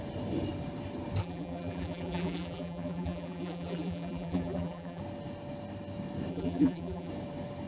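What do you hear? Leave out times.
Train running along the track, heard from inside the driver's cab, with a steady hum under the running noise.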